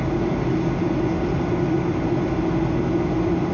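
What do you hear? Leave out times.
Steady cabin noise of a Boeing 737-800 in descent, heard from a window seat beside the wing: the even rush of its CFM56-7 turbofan engines and the airflow, with a low steady hum and a few faint steady whines over it.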